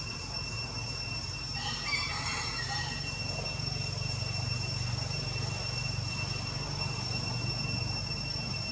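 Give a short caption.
A steady, high-pitched insect drone over a low rumble.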